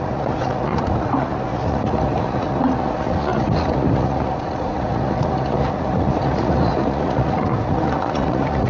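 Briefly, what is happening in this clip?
Game-drive vehicle's engine running with a steady hum as it drives slowly off-road through grass and bush, with scattered knocks and clatters throughout.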